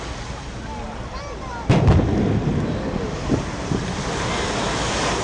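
Aerial firework going off with one loud boom about one and a half seconds in, followed by a couple of smaller bangs and a hissing crackle that swells and fades near the end. People's voices chatter throughout.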